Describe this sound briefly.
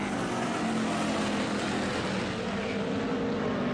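Several race pickup trucks' engines running hard together as the pack laps the oval, their pitches rising and falling as they accelerate through the turns and pass by.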